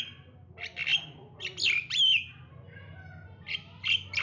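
Caged Javan myna (jalak kebo) singing in full voice, a series of loud, harsh squawks and whistled notes in short groups: one at the start, several around one and two seconds in, and another burst near the end.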